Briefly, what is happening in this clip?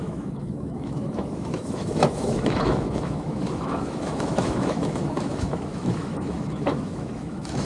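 Steady rushing noise of wind on the microphone and water along the hulls of a sailing catamaran, swelling and easing, with a few brief knocks.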